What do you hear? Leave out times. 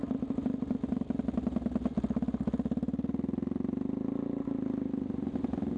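Small single-cylinder four-stroke engine of a gyrocycle running just after starting.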